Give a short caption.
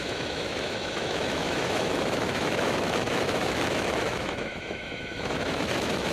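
Steady rush of wind over the microphone during a fast zipline descent, mixed with the trolley's pulleys running along the steel cable.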